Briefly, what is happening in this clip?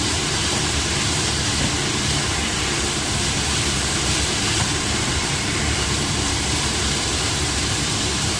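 Steady sizzling hiss of carrot and potato strips and meat frying in a pan.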